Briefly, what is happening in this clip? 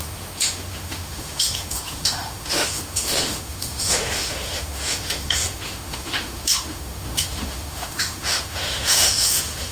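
Close-up eating sounds: wooden chopsticks clicking against a porcelain rice bowl, with slurping of noodles and chewing.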